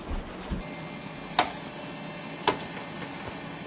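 Two sharp clicks about a second apart over steady, low room noise.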